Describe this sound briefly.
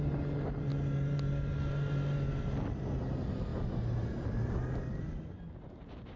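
Snowmobile engine running under way, with wind buffeting the microphone.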